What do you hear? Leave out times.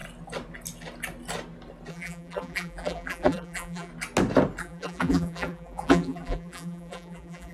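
Eating pork noodle soup with chopsticks: small clicks and taps of the chopsticks against the bowl and plastic tray.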